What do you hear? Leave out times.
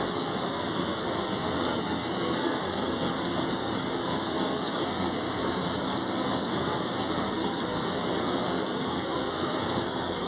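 The John Deere 4045 four-cylinder diesel engine of a 95 kW Chicago Pneumatic CPG 120 generator set running steadily at rated speed with no electrical load.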